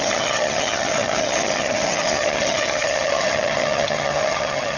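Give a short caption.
Electric multiple-unit trains passing through a station.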